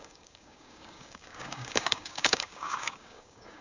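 Dry leaves and grass crackling and crunching as they are stepped through, in a few quick clusters about two seconds in.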